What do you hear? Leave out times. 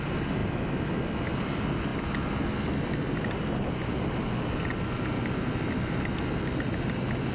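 Ducati V4 motorcycle riding at a steady speed in heavy rain: an even engine note under loud wind noise on the microphone and the wash of water.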